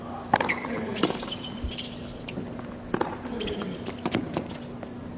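Tennis rally on a hard court: the ball struck back and forth by rackets, a string of sharp pops roughly a second apart.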